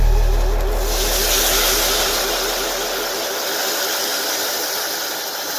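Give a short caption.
A metal slotted spoon scrapes and knocks against a stainless steel saucepan as onions are stirred in a flour roux.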